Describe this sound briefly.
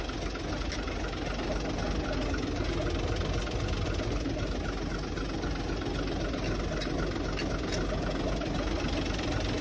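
Tractor diesel engine running steadily, swelling slightly in loudness a few times.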